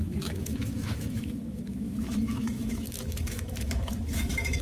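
A clump of cut lavender stalks rustling and crackling as it is handled, with scattered small clicks, over a low steady hum.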